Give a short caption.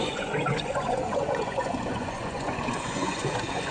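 Scuba regulator exhaust bubbles heard underwater.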